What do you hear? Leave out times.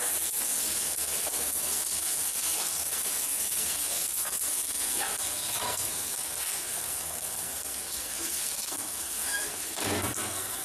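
Sabudana, potatoes and peanuts sizzling in ghee in a kadai as a wooden spatula stirs and scrapes them through, with scattered light taps.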